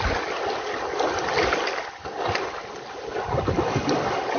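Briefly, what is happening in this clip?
Water splashing and sloshing as elephants swim, roll and spar in a waterhole, in uneven surges, with wind buffeting the microphone at times.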